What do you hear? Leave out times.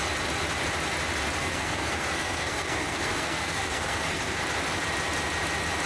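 Steady drone of running ship's engine-room machinery: a low hum with a faint high whine above it, unchanging throughout.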